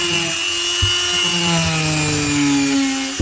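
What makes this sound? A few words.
rotary tool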